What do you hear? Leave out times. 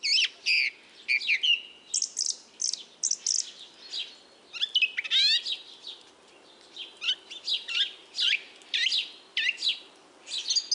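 Birdsong: a steady run of chirps, rapid trills and short downward-sliding whistles, one phrase after another with brief pauses between them.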